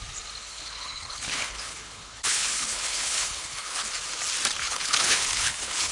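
Rustling of leafy kohlrabi being handled and laid into a woven bamboo basket, with scattered light knocks and rustles. The rustling steps up suddenly and gets louder a little under two and a half seconds in.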